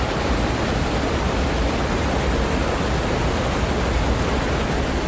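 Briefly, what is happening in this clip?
Steady, loud rush of a mountain stream tumbling over rocks.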